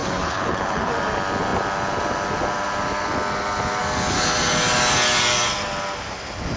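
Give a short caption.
Small two-stroke moped engines running at speed, with heavy wind rumble on the microphone.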